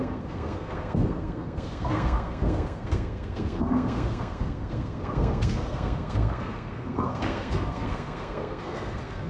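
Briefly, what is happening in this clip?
Bowling alley din: balls rolling down the lanes with a steady rumble, and pins clattering and heavy thuds from many lanes at once, repeated throughout.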